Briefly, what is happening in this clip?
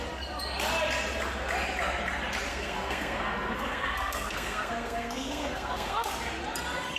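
Badminton rally in a large sports hall: sharp racket strikes on the shuttlecock come at irregular intervals, mixed with brief squeaks of court shoes, over the chatter of voices in the hall.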